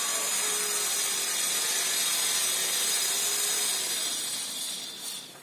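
A power tool running steadily with a hissing noise, dying away about four and a half seconds in.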